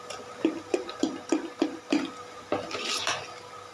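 Metal spoon stirring thick dhokla batter in a metal bowl, scraping and knocking against the bowl about three times a second, easing off near the end.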